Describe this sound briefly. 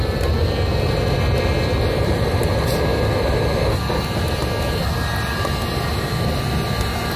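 Fire burning inside a hollow log: a steady rushing noise.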